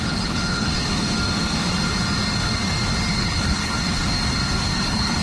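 Jet engine running at a steady level: an even rush of noise with a high, steady whine on top.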